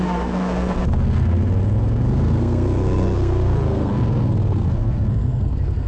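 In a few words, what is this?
ATV engine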